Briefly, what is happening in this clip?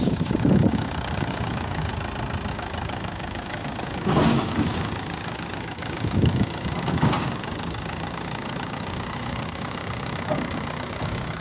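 Tractor engine running with rattling and knocking from the hitched trailer and farm machinery.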